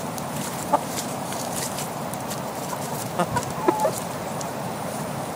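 Chickens clucking softly: a few short, quiet clucks about half a second in and again around three and a half seconds in.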